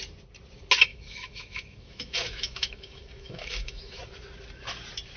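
A handful of scattered sharp clicks and light clinks of safety gear and tools being handled: harness hardware, goggles and items in a toolbox.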